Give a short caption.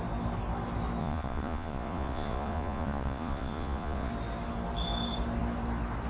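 Backyard ambience.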